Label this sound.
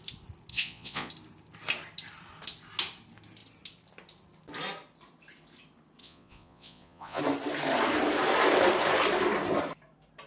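toilet cistern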